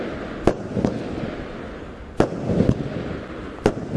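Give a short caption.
Consumer firework battery (cake) firing shot after shot: sharp bangs of shells bursting, with short hissing launches.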